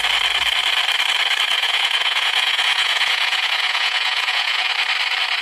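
Leotec portable radio used as a ghost box, sweeping through stations: a loud, steady hiss of static with a fast flicker.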